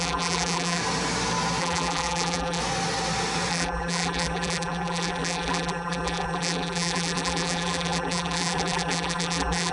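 Laguna CO2 laser cutter running while its head cuts clear acrylic sheet: a steady whir with several held tones, without a break.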